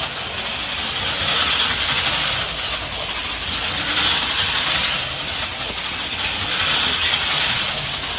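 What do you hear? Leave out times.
HO-scale AFX slot cars (Life-Like stadium trucks) running at 18 volts, their small electric motors whining and the pickups buzzing on the rails.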